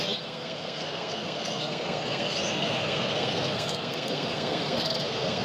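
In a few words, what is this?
canary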